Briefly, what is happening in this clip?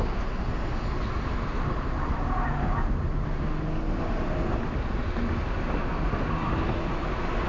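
BMW M140i's turbocharged 3.0-litre straight-six heard from inside the cabin, its pitch climbing and dropping again and again as the car accelerates out of and slows into a run of bends, over a constant rumble of road and tyre noise.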